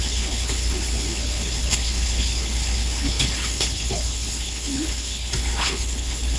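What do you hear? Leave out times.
Shrimp sizzling in oil in a frying pan, a steady hiss, as they are turned over.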